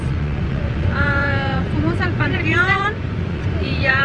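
Steady low rumble of a car on the road, heard from inside the cabin, under a woman talking.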